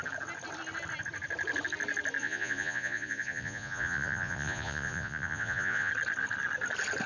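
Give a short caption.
A chorus of frogs calling.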